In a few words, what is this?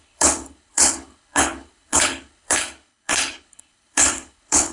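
hammer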